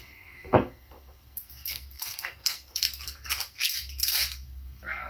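A plastic seal being cut and peeled off the neck of a small glass hot-sauce bottle: one sharp snap about half a second in, then a couple of seconds of quick crackling and crinkling as the plastic tears away.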